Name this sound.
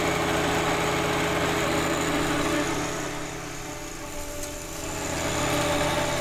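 tractor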